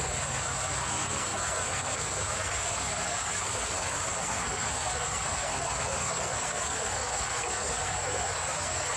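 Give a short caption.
Shallow creek trickling steadily over rocks and stones, with a steady high-pitched tone above the water.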